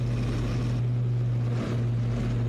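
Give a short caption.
Twin Rolls-Royce Merlin piston engines of a de Havilland Mosquito running at a steady cruise drone, heard from inside the cockpit in flight with the rush of air over the canopy.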